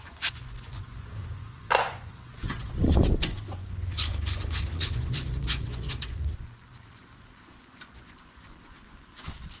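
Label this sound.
ratchet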